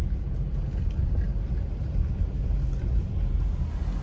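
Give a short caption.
Car driving slowly, a steady low rumble of engine, road and wind heard from inside the car.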